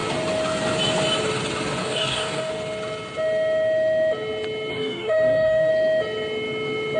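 Railway level-crossing warning alarm sounding two alternating tones, high then low, switching about once a second. A passing train's rumble fades under it in the first three seconds.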